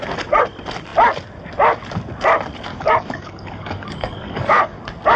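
A dog barking over and over in short, even barks, about one every two-thirds of a second.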